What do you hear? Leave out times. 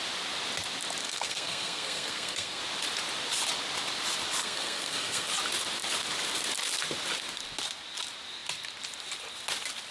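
Scattered sharp knocks and snaps over a steady rushing hiss.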